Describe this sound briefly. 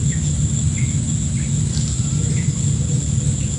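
Outdoor ambience: a steady high-pitched insect drone over a low steady rumble, with scattered short bird calls now and then.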